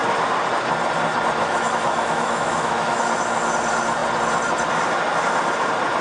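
Metal lathe running steadily, its chuck spinning a workpiece while the cutting tool turns it.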